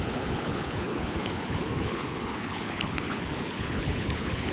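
Wind buffeting the microphone over the steady rush of the sea, with a few faint ticks of water about the middle.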